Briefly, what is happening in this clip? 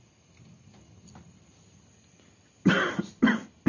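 A man coughing.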